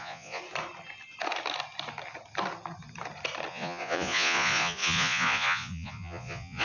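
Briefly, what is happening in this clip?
Plastic toy building blocks clattering and scraping against a cardboard toy dump truck's bed as they are rummaged and lifted out by hand, in three bursts with small knocks between them.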